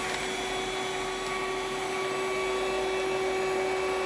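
Small rechargeable handheld vacuum cleaner running steadily: a constant motor whine over the rush of air.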